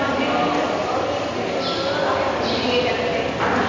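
Many overlapping voices of a gathered crowd of people, a steady mixed hum of talk with no single clear speaker.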